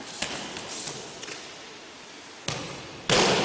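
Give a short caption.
A person thrown down onto martial-arts mats.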